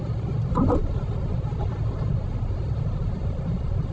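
Steady low road and engine rumble heard inside a moving car's cabin, with one brief, louder sound about a second in.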